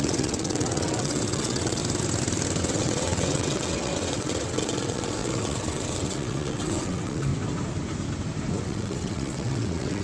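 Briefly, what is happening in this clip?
A slow procession of many motorcycles riding past, their engines running together in a steady mixed drone.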